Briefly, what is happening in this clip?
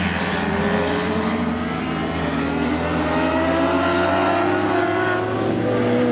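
A pack of compact speedcars racing, several engines at once, their notes rising and falling as the cars come past and lift off and accelerate through the turns.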